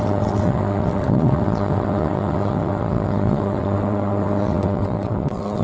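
GWR Class 387 Electrostar electric multiple unit approaching and running into the platform, a steady electric hum over a low rumble, with a brief thump about a second in.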